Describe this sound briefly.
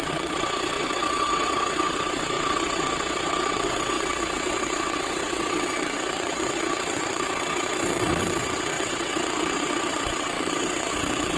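Car alternator converted to a 36-volt brushless (BLDC) motor, running steadily on its controller.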